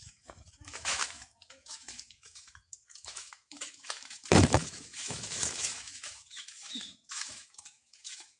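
Crackling and crunching of dry leaf litter and plants rustling as people walk through a garden, in short irregular bursts. A loud knock, likely the phone being handled, stands out about four seconds in.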